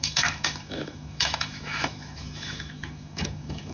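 Several small sharp plastic clicks and taps from handling a clamp multimeter and its test probes while taking a voltage reading, in two clusters about a half and one and a half seconds in and a lighter click near the end.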